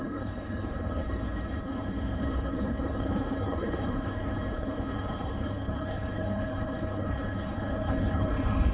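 Steady, unchanging turbine-like whine over a low rumble, consistent with a helicopter in flight. It cuts off shortly before the end.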